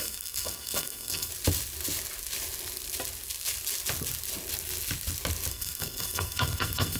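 Spatula scraping and tapping against a frying pan as fried rice is stirred, over a faint sizzle. There is a quick run of louder scrapes about six and a half seconds in.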